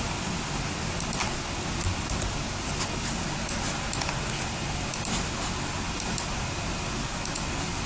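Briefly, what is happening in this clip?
Scattered, irregular clicks of a computer keyboard and mouse as values are typed into dialog boxes, over a steady low hum.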